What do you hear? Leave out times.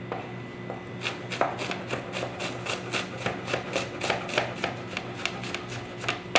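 Large chopper knife chopping onion on a cutting board.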